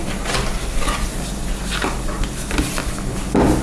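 Game cards being handled: scattered light rustles and clicks of cards, then two sharp knocks close together near the end.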